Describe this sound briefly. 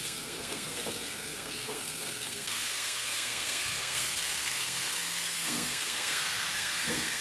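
Steam locomotive pulling away: a steady steam hiss.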